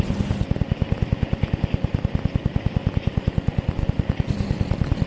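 A low, steady mechanical throb beating about ten times a second.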